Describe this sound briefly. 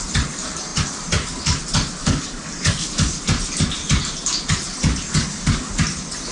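Hand-held ink marker drawing short tally strokes on a long sheet of paper.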